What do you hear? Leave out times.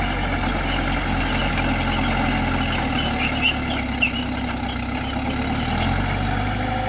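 Heavy diesel earthmoving machinery, a bulldozer and trucks, running continuously, with the engine note shifting up and down several times.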